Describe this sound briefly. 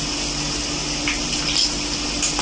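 Lumps of mushroom-and-cabbage batter deep-frying in hot oil in a kadai: a soft, steady sizzle with scattered small pops and crackles.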